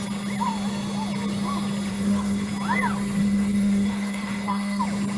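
CNC router spindle running with a steady hum while its 1/8-inch two-flute end mill cuts letters into fibreboard; the axis motors add short whines that rise and fall in pitch several times as the head moves between cuts.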